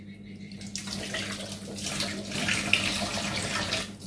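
Tap water running into a kitchen sink, splashing, starting about a second in, with a brief break near the end.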